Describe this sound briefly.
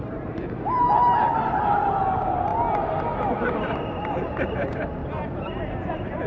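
Players' voices calling out and talking across a football field, with no clear words.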